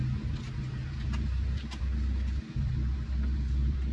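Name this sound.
truck engine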